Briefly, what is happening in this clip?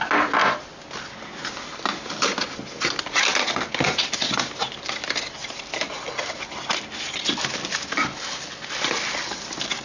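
Cardboard product box being slit and opened by hand: a blade scraping through the box seal.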